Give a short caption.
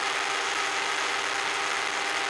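RC model plane's motor and propeller running steadily at a constant cruise setting, a few steady tones over an even rush of hiss, heard from on board.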